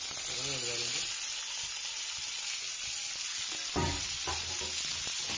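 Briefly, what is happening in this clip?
Dried maize kernels hitting hot oil in a karahi.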